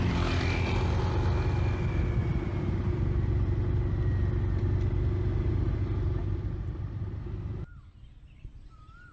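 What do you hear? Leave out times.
Road traffic: a steady low rumble of motor scooters and vehicles on the road.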